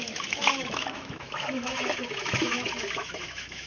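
Hands washing rice in a plastic basin of water: grains scooped up and stirred, with irregular splashing and water trickling back into the basin.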